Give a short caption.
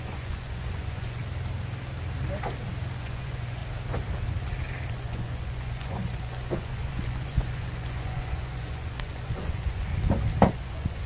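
Steady rain with sleet, with scattered sharp ticks of drops striking.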